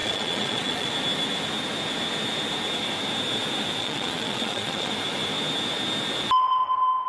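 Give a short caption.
Cockpit noise of a B-52H bomber in flight.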